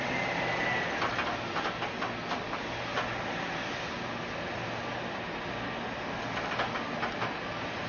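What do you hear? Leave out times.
Heavy machinery running steadily, with scattered metallic clanks and a faint high squeal that rises and falls.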